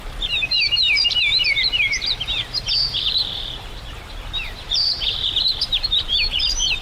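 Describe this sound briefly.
Wild birds chirping and chattering, with many short, high calls overlapping.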